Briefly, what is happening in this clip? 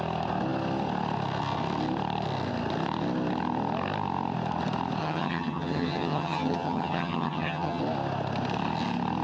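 Dirt bike engine running hard and revving up and down continually as it is ridden.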